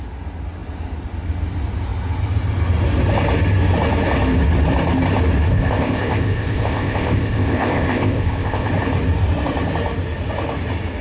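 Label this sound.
electric train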